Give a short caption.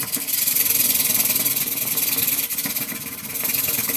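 Sandpaper scrubbing over a hardened plastic weld patch on a plastic junction box, smoothing the repair.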